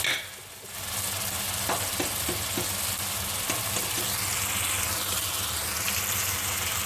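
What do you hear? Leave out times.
Eggs frying in hot oil on onion-tomato masala in a non-stick pan: a steady sizzle, with a few sharp taps and clicks scattered through it.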